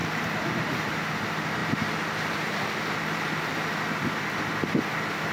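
Passenger launch's engine running steadily under way, mixed with water rushing past the hull. A couple of light knocks come about one and a half and four and a half seconds in.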